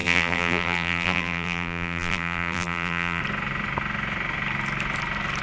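A steady low hum like a running engine, with a constant higher buzz over it and a few light knocks in the first seconds.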